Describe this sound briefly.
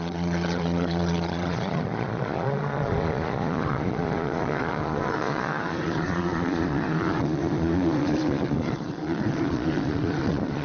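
Several off-road motorcycles racing together, their engines revving up and down with rising and falling pitch as they accelerate and back off.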